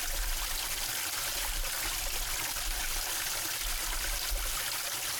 Yùshǐ Road, Wugu District, New Taipei City - Water
3 July 2012, ~17:00